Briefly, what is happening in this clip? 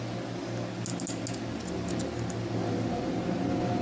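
Light plastic clicks and taps as the parts of a WMF Perfect pressure-cooker handle are handled and fitted together by hand. A few separate clicks.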